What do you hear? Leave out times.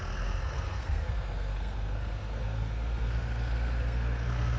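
Four-wheel-drive vehicle engine idling steadily during a winch recovery on ice.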